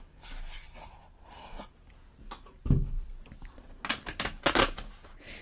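A white paperboard gift box and its card insert being handled and slid against each other: light rustling, a dull bump about three seconds in, then several sharp scraping rustles near the end.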